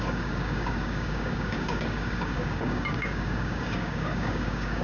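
Wooden chopstick clicking and scraping against a stainless-steel ladle while stirring melting sugar, a handful of light clicks over the steady hiss of a gas burner flame.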